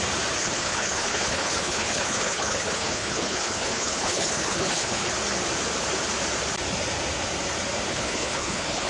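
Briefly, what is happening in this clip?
Steady rushing outdoor background noise.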